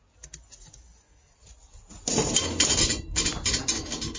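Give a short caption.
A few light clicks.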